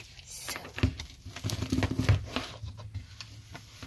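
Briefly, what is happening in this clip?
Zipper of a fabric makeup bag being pulled open in several short strokes, with rustling as the bag is handled and brushes are taken out.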